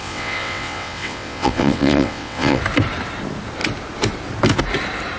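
Light plastic clicks and knocks, about a dozen at irregular spacing starting around one and a half seconds in, as the shift boot's plastic trim surround is handled and lined up in the centre-console opening.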